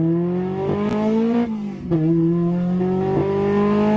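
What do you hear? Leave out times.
Honda Civic SiR's B16 DOHC VTEC four-cylinder engine under hard acceleration, heard from inside the cabin. It revs up to around 6,000 rpm, where VTEC engages.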